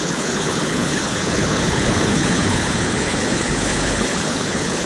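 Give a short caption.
Sea surf breaking and washing over rocks, a steady rushing hiss, with wind rumbling on the microphone at times.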